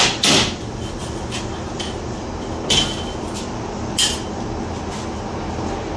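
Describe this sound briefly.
Metal body trim being pried off a 1969 Chevrolet Impala: several separate sharp snaps and clacks as the trim and its clips let go.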